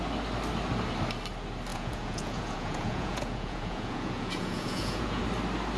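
Steady background noise with a low hum and a few faint clicks.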